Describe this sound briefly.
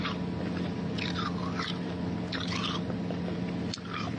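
Person biting and chewing snow: a series of crisp, irregular crunches.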